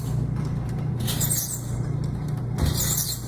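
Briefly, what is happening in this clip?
Belsaw saw-filing machine running on its own, its file rasping across a hand saw's teeth one tooth at a time.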